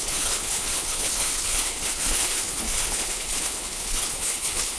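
Footsteps and rustling in dry leaves and undergrowth, irregular and soft, over a steady hiss and low rumble from a body-worn camera's microphone.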